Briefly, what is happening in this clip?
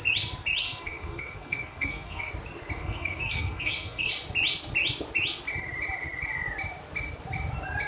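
Wild birds calling in a garden: several runs of quick, downward-sweeping chirps over a steady high-pitched insect drone and a regular ticking pulse.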